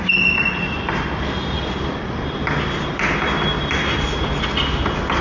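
Chalk tapping and scratching on a chalkboard as words are written, a series of short sharp ticks, with a thin high squeak of the chalk.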